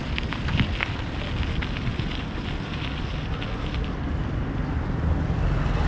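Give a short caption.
Wind rumbling and buffeting on the microphone.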